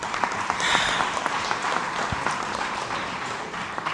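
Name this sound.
applause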